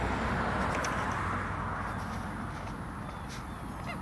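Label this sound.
ambient noise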